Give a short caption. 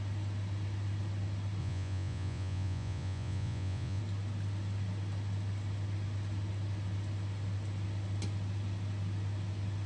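Steady low mechanical hum, with a few faint clicks of a metal ladle against the cooking pot.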